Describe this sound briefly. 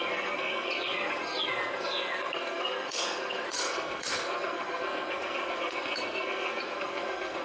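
A hammer strikes a hand-held chisel set on a steel bar on an anvil to cut it through.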